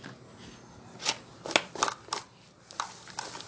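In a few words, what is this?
spray bottle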